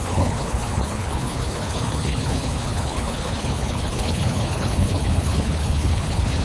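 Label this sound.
waterfall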